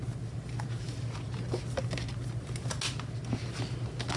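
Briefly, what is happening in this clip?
Small football stickers being peeled off their sheet and pressed onto a paper wall calendar: soft paper rustling.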